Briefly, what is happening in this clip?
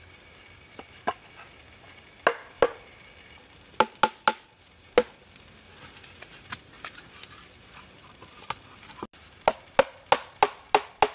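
Chopping green bamboo.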